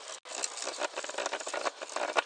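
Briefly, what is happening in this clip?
Small paintbrush dabbing acrylic paint onto a styrofoam surface: faint, irregular tapping and scratching strokes.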